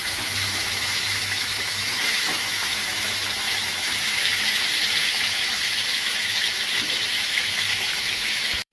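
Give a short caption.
Pieces of shol (snakehead) fish sizzling steadily as they shallow-fry in hot mustard oil in a frying pan.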